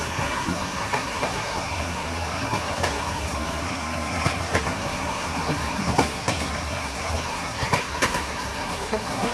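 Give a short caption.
Running noise of an LHB passenger coach heard from between two coaches, open to the track: a steady rumble and hiss of wheels on rail, broken by sharp, irregular clicks and knocks.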